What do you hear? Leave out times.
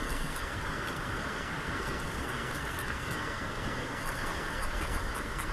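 Running water.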